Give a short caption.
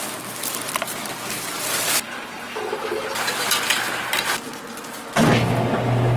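Food-preparation handling sounds: ingredients and utensils scraping and clattering in a bowl.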